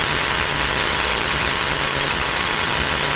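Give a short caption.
Steady hiss with a constant electrical hum: recording noise on the audio track, with nothing else heard.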